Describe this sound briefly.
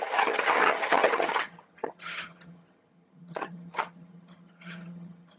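Whole coffee beans poured from a bag into a small stainless steel cup on a kitchen scale.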